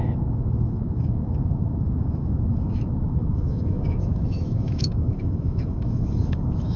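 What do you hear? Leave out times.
Steady low rumble of wind buffeting the action-camera microphone.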